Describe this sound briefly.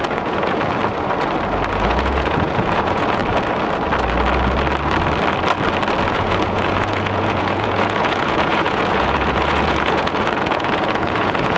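Heavy rain pounding steadily on a moving car's windshield and body, mixed with tyres hissing on a flooded road. Low rumbles come and go underneath.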